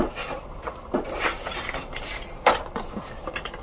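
Paper dust jacket of a hardcover book being handled: rustling and crinkling, with several short sharper crinkles, the loudest about two-thirds of the way in.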